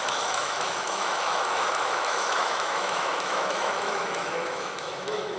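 A group of people applauding, the clapping dying away near the end.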